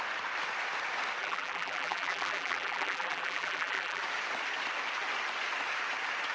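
A studio audience applauding steadily.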